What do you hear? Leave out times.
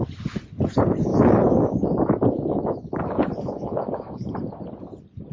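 Water sloshing and gurgling against the rocky bank of a fast, muddy river, in uneven surges.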